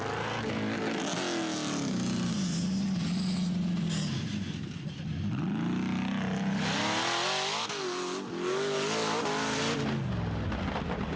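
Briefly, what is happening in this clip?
Rock bouncer buggy engines revving hard, the pitch climbing and dropping again and again as the throttle is worked through the jumps.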